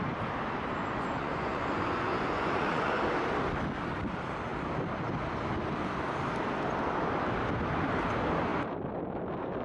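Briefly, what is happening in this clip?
Steady city traffic noise with wind on the microphone.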